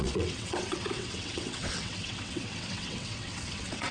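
Food sizzling in a frying pan, with a few sharp knocks of a utensil against the pan right at the start and another near the end.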